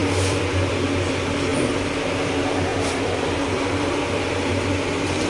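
Steady low hum of a passenger lift travelling upward, heard from inside the cabin.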